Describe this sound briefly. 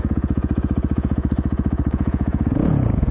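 KTM 450 dirt bike's single-cylinder four-stroke engine running under way.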